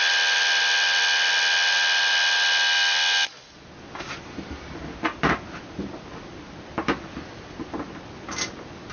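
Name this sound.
milling machine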